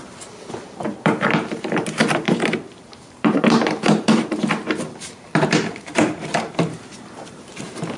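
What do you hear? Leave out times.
Small hand ratchet with a 10 mm socket clicking in repeated short bursts, mixed with knocks and rattles of hard plastic trim, as quarter-turn fasteners on the rear engine-bay trim are undone and popped loose.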